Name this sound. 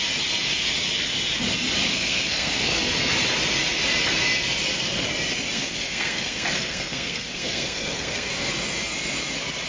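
angle grinder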